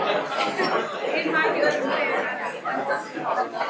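Indistinct chatter of many people talking at once in a lecture hall while the audience waits for a talk to begin.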